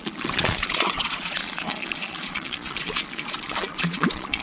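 A hooked gima (short-nosed tripodfish) splashing at the water surface in short, irregular splashes while it is played on the line toward the bank.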